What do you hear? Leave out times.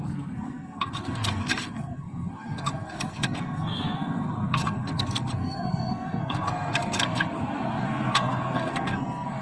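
Old cylinder sleeve being drawn out of a Mahindra Bolero Pickup engine block with a screw-type sleeve puller: irregular clicks and creaks of the puller being turned and the sleeve scraping up its bore, over steady workshop noise.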